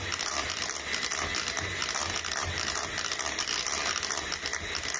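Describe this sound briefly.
Electric hand mixer running steadily, its beaters whisking batter and clattering rapidly against the sides of a bowl.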